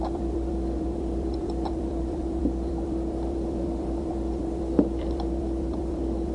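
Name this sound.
hum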